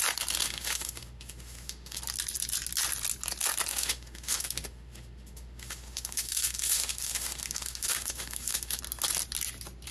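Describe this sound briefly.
Plastic and foil wrappers of a Topps 2020 Series 2 baseball card blaster box being torn open and crinkled as the box and its packs are unwrapped. The rustles and tears come irregularly, over a steady low hum.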